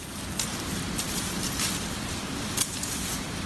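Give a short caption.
Bamboo being hacked with a survival knife.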